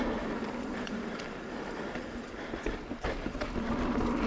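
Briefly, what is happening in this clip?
29er mountain bike rolling fast downhill on dirt singletrack: tyre noise on dirt with sharp clicks and knocks as the bike rattles over rocks.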